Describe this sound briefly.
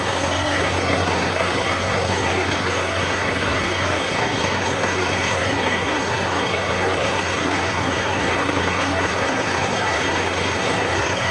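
Truck-mounted borewell drilling rig running under load while drilling with compressed air: a loud, steady engine and compressor noise with a fast hammering pulse underneath.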